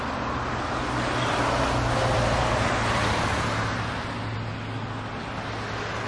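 Motor vehicle running, a low steady engine hum over road noise that swells slightly about two seconds in and eases again.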